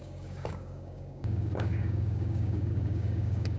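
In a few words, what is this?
skid-steer loader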